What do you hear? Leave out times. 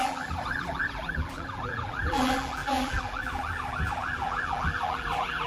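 Emergency vehicle siren close by in a fast yelp.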